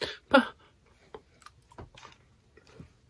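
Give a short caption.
Mouth sounds of someone chewing a soft, sour-coated chewy candy.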